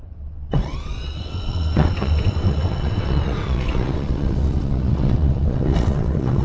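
A snow-plowing machine's engine rumbles throughout. About half a second in, a high whine with several pitches starts suddenly, rises and then holds for about three seconds, fitting the hydraulics lowering the Sno-Power rear plow. After the whine stops, the engine works a little harder and a rough scraping rush comes in as the plow pushes snow.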